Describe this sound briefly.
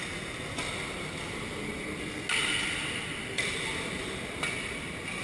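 Badminton rackets striking shuttlecocks during rallies.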